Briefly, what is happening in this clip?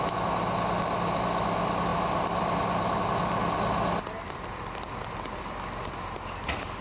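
A fire truck's engine runs loud and steady at a constant pitch.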